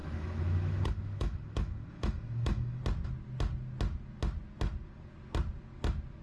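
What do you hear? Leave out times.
Claw hammer driving a nail by hand into tongue-and-groove cedar planking: a few separate strikes.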